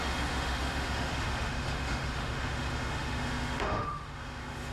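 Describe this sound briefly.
Wood-Mizer LT15 Wide portable band sawmill running with a steady engine hum, with a couple of knocks.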